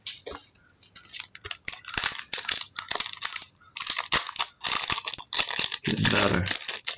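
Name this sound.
card pack wrapper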